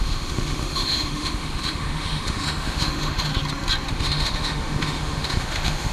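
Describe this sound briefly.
Clark forklift engine running steadily at idle.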